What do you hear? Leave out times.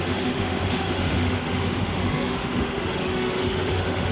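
Diesel engine of a Volvo EC210 BLC crawler excavator running steadily, working its hydraulics as it digs and swings to load a dump truck.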